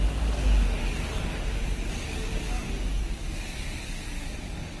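Street traffic on wet asphalt: passing cars' engines and the hiss of tyres on the wet road, over a low rumble that is strongest about a second in.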